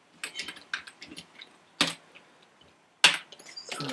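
Typing on a computer keyboard: irregular keystrokes, with two louder key strikes about two and three seconds in.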